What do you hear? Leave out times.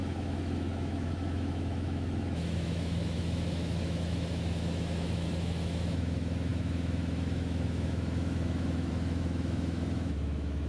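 Single-engine light aircraft's piston engine and propeller droning steadily inside the cabin.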